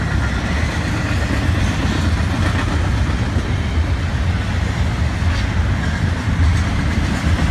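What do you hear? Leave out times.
Double-stack intermodal freight train's well cars rolling past, a steady low rumble of steel wheels on rail that holds even throughout.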